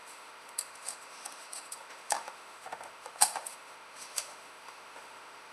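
Small, sharp, irregular clicks and taps of plastic and metal parts as fingers handle a Canon Vixia HG20 camcorder's LCD panel in its flip-out screen housing, the loudest just under three and a half seconds in.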